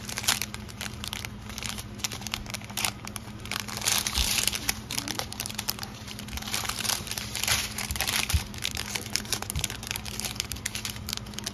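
Thin clear plastic bags of diamond-painting drills crinkling as they are handled and unfolded, in an irregular crackle that swells twice.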